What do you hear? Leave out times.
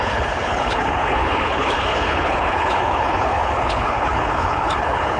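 Jet airliner engines running with a steady rushing hum, as heard on an airport apron.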